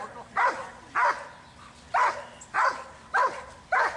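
Doberman barking at a protection helper in an IPO hold-and-bark exercise: six barks at about one every half second to second, with a longer pause after the second.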